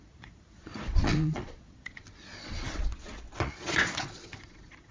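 Plastic parts of a mechanical robot arm being handled and pressed together as the knobbed top plate is seated onto the gear base. It gives scattered knocks and scraping, with a sharp click about four seconds in.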